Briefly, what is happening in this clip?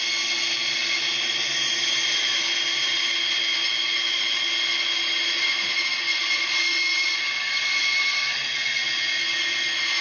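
SKIL 3386-01 9-inch band saw running steadily.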